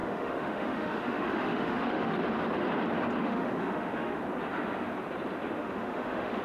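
Heavy diesel earthmoving machinery working, a loud, steady rumbling noise that swells about two seconds in and eases after about four.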